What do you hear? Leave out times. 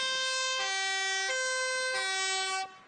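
Dutch fire-service hazmat advisor van's two-tone siren on an urgent run, alternating steadily between a low and a high note.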